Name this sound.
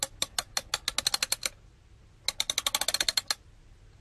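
clicking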